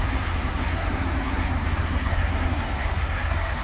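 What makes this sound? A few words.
truck engine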